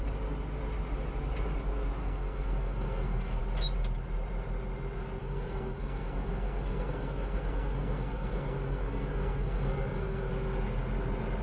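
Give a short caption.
Farm tractor engine running steadily, heard from the cab.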